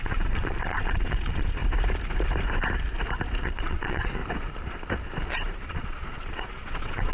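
Mountain bike rolling fast down a loose gravel trail: tyres crunching over stones, with frequent sharp clicks and rattles from the bike and the gravel. Wind buffets the microphone underneath.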